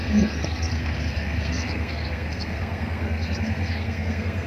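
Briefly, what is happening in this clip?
Low, steady, pulsing rumble of a distant diesel locomotive engine, not yet in sight.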